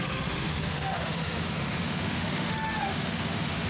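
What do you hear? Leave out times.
Steady low rumble of fire apparatus engines and pumps running at the fireground, with faint distant voices. Heavy VHS tape hiss and a thin high whine from the tape run underneath.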